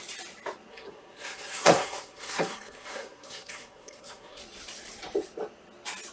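Trading card packs and cards being handled: irregular rustling and crinkling of pack wrappers and card stock, with a sharper snap about one and a half seconds in.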